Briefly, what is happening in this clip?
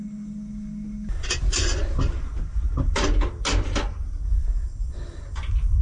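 Water splashing and pouring as a person washes in the water, in several short stretches, with scattered knocks and clatter.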